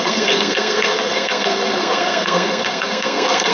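Scallops searing in dill butter in a frying pan, the butter sizzling with many irregular sharp pops and spits.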